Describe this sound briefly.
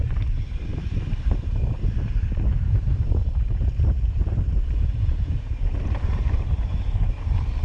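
Wind buffeting the camera on a mountain bike running fast downhill, a deep rumble under many short knocks and rattles from the bike and tyres on the rough dirt trail.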